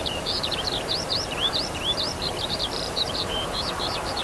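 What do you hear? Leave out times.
Small birds chirping in a steady stream of short, high calls, many falling in pitch.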